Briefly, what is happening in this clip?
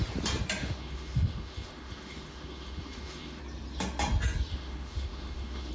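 Kitchenware clinking as food is prepared: a few separate knocks of a utensil against pots and dishes.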